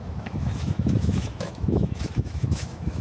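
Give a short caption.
Gusty wind buffeting the microphone, a low rumble that swells and fades over and over.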